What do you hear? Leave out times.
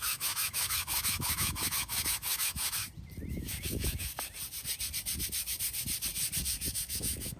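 Hand scrub brush scrubbing the surface of a small weathered headstone in rapid back-and-forth strokes, a dry rasping hiss in runs broken by several short pauses.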